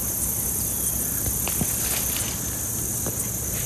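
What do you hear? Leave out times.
Insects in a steady high-pitched chorus, with a few faint clicks.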